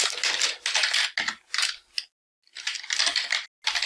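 Typing on a computer keyboard: quick runs of key clicks, broken by a short pause just after the middle.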